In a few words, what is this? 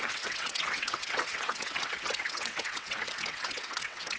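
crowd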